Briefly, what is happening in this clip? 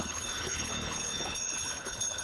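Bullock carts passing on a road: the bullocks' bells ring steadily, with a run of irregular clopping hoof knocks over a low rumble of cart wheels.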